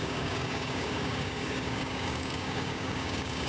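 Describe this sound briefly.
Antique farm tractor engines running steadily as a line of tractors drives slowly past, with a constant low rumble and an even engine hum.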